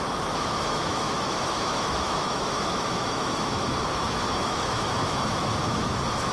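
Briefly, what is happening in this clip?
Steady, even rumble and hiss of vehicle noise, running unchanged throughout.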